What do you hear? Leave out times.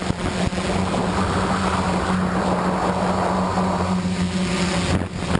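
DJI Flame Wheel F550 hexacopter's brushless motors and propellers in flight, a steady droning hum heard from its onboard camera with wind buffeting the microphone.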